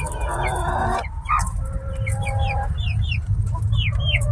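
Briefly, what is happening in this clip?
Silkie chickens clucking.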